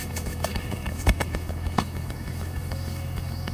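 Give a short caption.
Sharp strikes of a fist or hand on a man's head during a head massage.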